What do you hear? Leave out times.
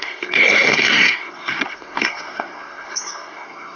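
Recorded bird sounds from a play-and-squeak blue jay cat toy.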